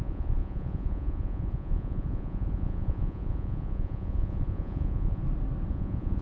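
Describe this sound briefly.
Car driving, heard from inside the cabin: steady low road and engine rumble.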